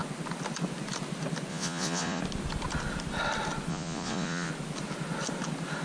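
Footsteps crunching through dry grass on rough ground, with scattered sharp clicks and ticks.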